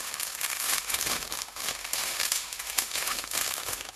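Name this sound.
plastic wrap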